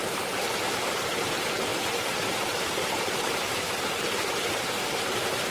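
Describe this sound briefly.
Waterfall and river water rushing over rocks: a steady, unbroken roar of flowing water.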